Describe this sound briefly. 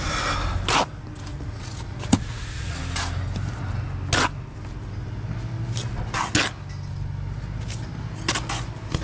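Repeated sharp scrapes and clinks of a steel brick trowel cutting and working mortar on a spot board, over the steady low drone of an engine running.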